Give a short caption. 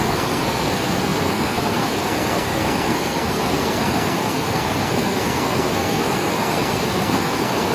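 Steady rush of a fast-flowing forest creek running white over rocks.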